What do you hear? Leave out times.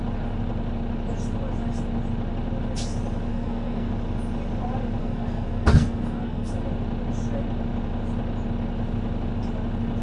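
Mercedes-Benz Citaro C2 K city bus heard from inside.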